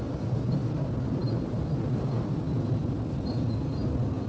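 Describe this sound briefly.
Düsseldorf U-Bahn light-rail car running, heard from inside the car by the articulation joint: a loud, steady low rumble of wheels on the track.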